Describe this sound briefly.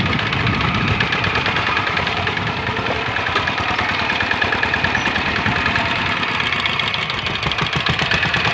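The single-cylinder Dongfeng diesel engine of a Quick Impala walking tractor running steadily under load as its cage wheels churn through a flooded rice paddy.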